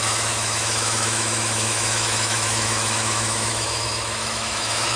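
Cordless battery-powered pressure washer running: its pump motor hums steadily under the hiss of the high-pressure water jet blasting mud off a bicycle's chain and cassette.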